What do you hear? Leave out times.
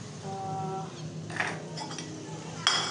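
Steel kitchen utensils clinking against pots and pans.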